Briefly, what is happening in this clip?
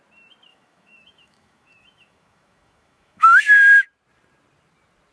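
Two short whistled commands to a working sheepdog.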